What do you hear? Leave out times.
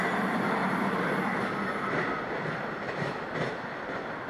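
Container freight train wagons rolling past on steel rails, wheels clicking over the rail joints with some wheel squeal. The noise holds steady.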